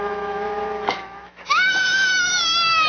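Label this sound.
child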